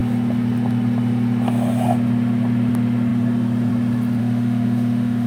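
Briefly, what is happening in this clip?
Over-the-range microwave oven running mid-cook with a steady low hum, heating a steak.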